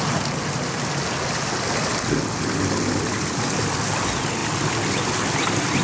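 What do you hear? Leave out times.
A steady rushing noise with no clear pitch or rhythm, as loud as the talk around it.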